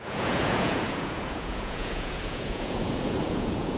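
A steady rushing noise, like wind or running water, that fades in just after the start and holds even throughout.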